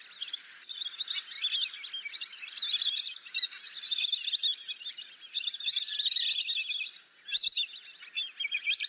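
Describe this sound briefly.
Lesser whistling ducks calling: many shrill, overlapping whistles in quick succession, as a flock chattering.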